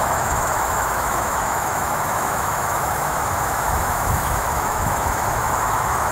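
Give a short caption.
Crickets trilling steadily in a high, continuous chirr, over the even distant drone of an Airbus A400M's four turboprop engines climbing away. Low wind rumble sits on the microphone.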